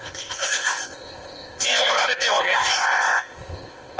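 A man's voice speaking in Hindi: a soft phrase near the start, then a louder, wavering stretch of voice in the second half.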